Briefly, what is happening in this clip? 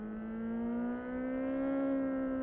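2004 Honda CBR600RR's inline-four engine running through a catless LeoVince slip-on muffler under way.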